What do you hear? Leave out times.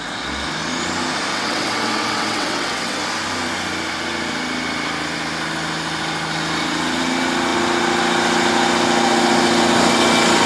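London Midland diesel multiple unit running past along the platform.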